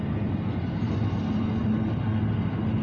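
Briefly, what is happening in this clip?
Freight train's container wagons rolling slowly past close by, a steady low rumble of wheels on rail with a few faint clicks.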